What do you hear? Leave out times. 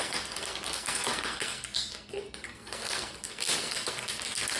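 A plastic snack bag of Aerial sour cream and onion chips crinkling and crackling as it is gripped and pulled open by hand. The crackles are irregular.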